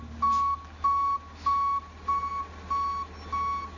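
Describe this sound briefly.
Garbage truck engine running steadily while its automated arm lifts and empties a yard-waste cart, with several metal clanks.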